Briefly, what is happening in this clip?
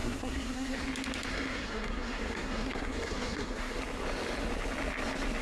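Mountain bike ridden along a dirt singletrack: tyres rolling over dirt, the bike rattling, and a steady low rumble of wind on the microphone.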